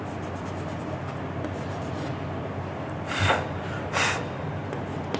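Chalk on a blackboard as a diagram is drawn: light scratching and tapping, then two louder scraping strokes about three and a half and four seconds in. A steady low hum runs underneath.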